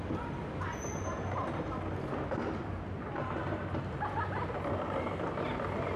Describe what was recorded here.
in the Park, Traffic Sound, Children and the elderly, Sony Hi-MD MZ-RH1 +Sony ECM-MS907